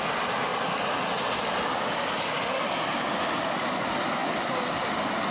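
Water rushing out of a culvert outlet and churning into whitewater in the channel below, a steady loud rush with no let-up.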